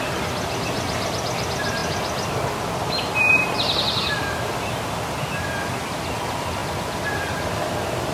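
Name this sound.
turkey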